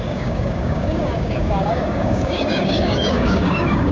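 Steady low rumble of jet aircraft flying an air-show display, with a crowd of spectators talking and calling out over it from about halfway through.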